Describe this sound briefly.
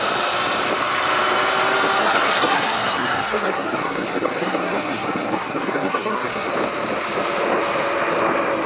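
Electric bike motor whining at speed, its pitch drifting slowly up and down as the speed changes. Steady rushing wind and tyre noise run under it.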